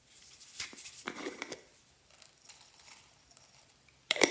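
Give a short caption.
Slime being handled and mixed: four bursts of noisy, crackly handling sound.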